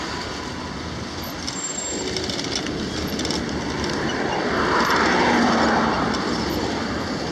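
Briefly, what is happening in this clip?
Road traffic noise and rushing air heard from a bicycle moving between lanes of cars.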